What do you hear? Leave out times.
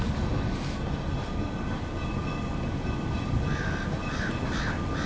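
1909 Niles electric line car rolling along street track: a steady low rumble of wheels and traction motors.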